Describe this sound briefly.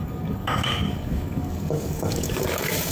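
Metal cooking pots and utensils handled over a pot of boiling water.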